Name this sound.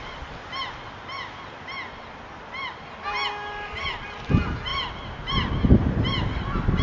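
goose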